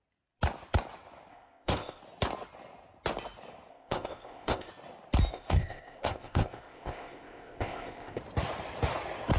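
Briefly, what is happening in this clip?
Rapid strings of pistol shots from a red-dot-sighted Carry Optics competition pistol. Sharp cracks come in quick pairs and runs, with short pauses between strings.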